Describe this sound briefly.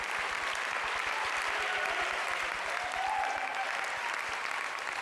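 Basketball crowd clapping steadily, with voices shouting over it.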